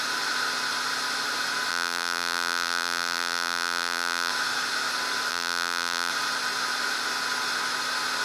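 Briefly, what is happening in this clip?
A steady, unchanging whine with hiss and a few constant tones.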